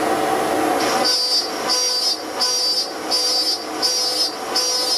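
CNC router spindle cutting walnut with a quarter-inch end mill on a dowel-hole toolpath. About a second in, the steady machine noise gives way to a high whine that comes and goes about every 0.7 s, six times, as the bit repeatedly plunges into the wood.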